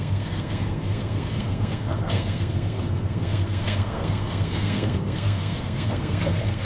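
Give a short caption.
City bus driving along, heard from inside the passenger cabin: a steady low engine drone with road noise.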